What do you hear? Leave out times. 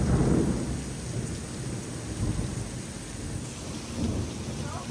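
Thunder in a severe thunderstorm over heavy rain.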